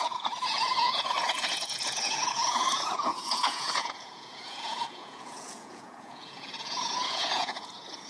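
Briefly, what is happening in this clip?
Small radio-controlled truck's motor whining in several bursts.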